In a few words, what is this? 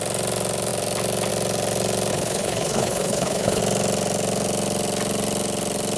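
steam engine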